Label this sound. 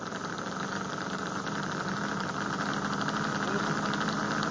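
model engine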